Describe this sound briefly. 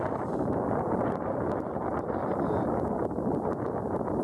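Wind buffeting the camera's built-in microphone: a steady, dense noise with no clear pitch.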